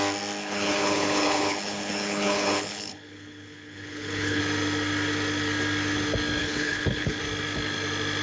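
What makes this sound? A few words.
milling machine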